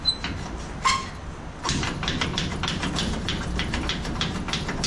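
Wrought-iron gate being handled: a sharp metallic click with a brief ring about a second in, then a run of light clicks and rattles, about three or four a second.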